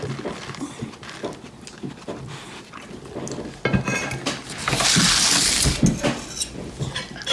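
Fork and knife clinking and scraping on a ceramic dinner plate in light, scattered taps. About five seconds in, a louder hiss lasting about a second.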